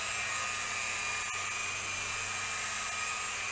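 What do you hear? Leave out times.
Electric rotary polisher with a foam buffing pad running against a freshly wet-sanded, spray-painted car fender, buffing out the paint.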